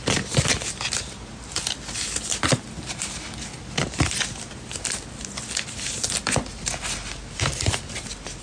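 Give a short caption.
Packaging wrapper being torn open and crinkled: many short, irregular sharp rustles and crackles.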